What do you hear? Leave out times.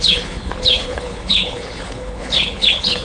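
Small birds chirping.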